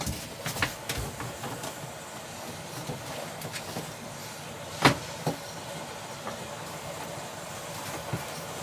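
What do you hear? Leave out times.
Handling noises: scattered knocks and clicks.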